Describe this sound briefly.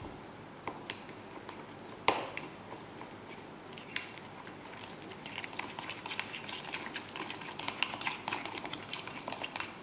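A metal spoon mixing a thick mustard-and-spice paste in a ceramic bowl, heard faintly.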